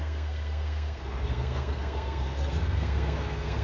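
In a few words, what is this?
bulldozer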